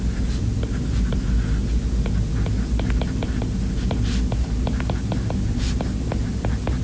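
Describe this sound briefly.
A stylus ticking and tapping on a tablet screen during handwriting: an irregular run of small, sharp ticks over a steady low hum.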